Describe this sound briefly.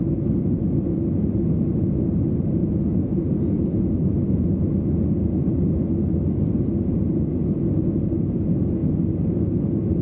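Steady engine and airflow noise of a passenger airplane heard from inside the cabin as it climbs after takeoff, a deep unchanging drone.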